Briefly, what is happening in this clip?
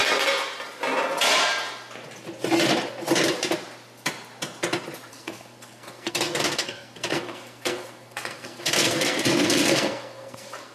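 Metal bakeware and wall-oven racks clattering and scraping as a cookie sheet is slid out and an oven rack is pulled and pushed back, in several separate bursts over a steady low hum.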